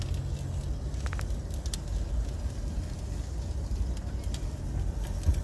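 Scattered crackles and clicks over a steady low rumble, with a brief high tone about one and a half seconds in.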